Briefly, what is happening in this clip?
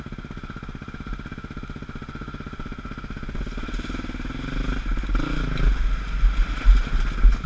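Dirt bike engine running under the rider, the throttle opening and easing off over the trail.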